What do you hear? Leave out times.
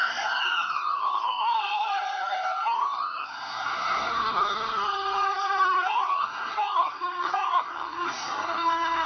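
Fire engine sirens from trucks passing in a parade, several sounding at once.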